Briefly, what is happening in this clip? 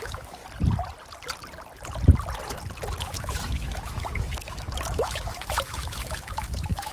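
Shallow stream water gurgling and splashing close around a packraft moving with the current.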